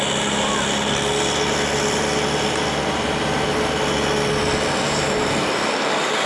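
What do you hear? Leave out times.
Kubota M6040SU tractor's diesel engine running steadily under load while it works a muddy paddy field with its disc plough.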